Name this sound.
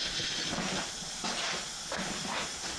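rustling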